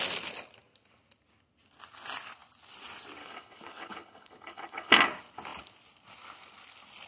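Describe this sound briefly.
Clear plastic packaging film crinkling and rustling in irregular bursts as it is handled and pulled, with a few sharp knocks in between.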